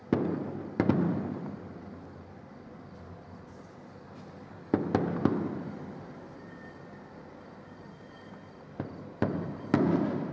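Aerial firework shells bursting in three clusters of two or three sharp bangs, about four to five seconds apart. Each bang is followed by a long echo that dies away over about a second.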